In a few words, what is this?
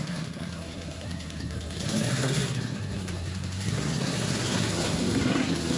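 vehicle engine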